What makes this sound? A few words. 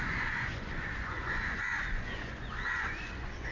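crow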